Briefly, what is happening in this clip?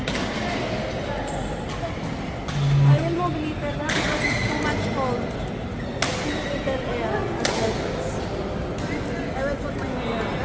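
Badminton rackets striking a shuttlecock in a rally.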